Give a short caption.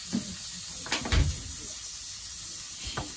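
A steady faint hiss of background noise with a few scattered sharp knocks and clicks.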